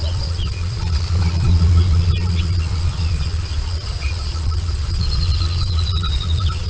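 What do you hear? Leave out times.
Several wild birds chirping and calling at intervals.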